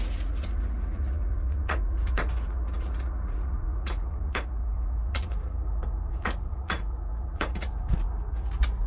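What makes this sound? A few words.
breaking lumps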